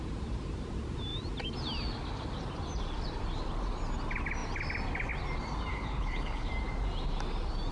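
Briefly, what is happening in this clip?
Songbirds singing and chirping, many short high notes and a few rapid trills, over a steady rush of wind.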